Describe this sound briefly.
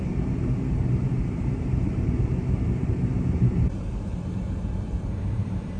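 Steady low road and engine rumble heard inside a moving car's cabin.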